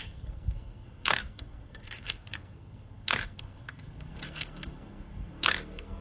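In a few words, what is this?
camera shutter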